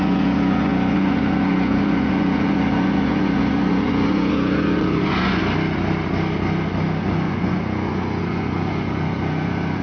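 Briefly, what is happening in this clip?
Pressure washer's small engine running steadily while the wand sprays the siding.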